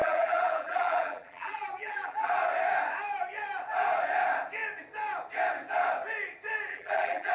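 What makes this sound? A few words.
group shouting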